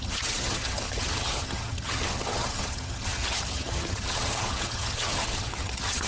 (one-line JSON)
{"title": "path of seasons, Piramida, Maribor - ice-crystal", "date": "2013-12-18 20:31:00", "description": "white fog, full moon, meadow covered with frozen carpet", "latitude": "46.57", "longitude": "15.65", "altitude": "385", "timezone": "Europe/Ljubljana"}